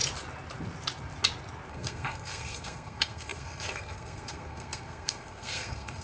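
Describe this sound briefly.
Close-miked eating of soft-braised trotters: wet biting, chewing and mouth-smacking, with a string of short sharp clicks scattered throughout.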